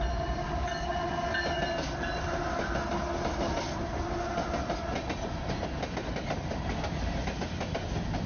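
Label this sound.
freight train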